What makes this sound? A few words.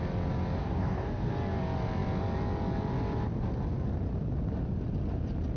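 race truck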